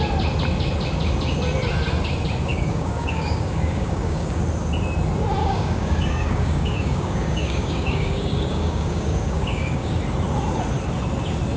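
Birds calling: a fast rattling trill that stops about one and a half seconds in, then short high chirps repeated every second or so, over a steady low background hum.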